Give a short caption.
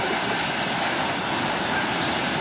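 Freight train of rail tank cars rolling past: a steady, loud rumble and clatter of steel wheels on the rails.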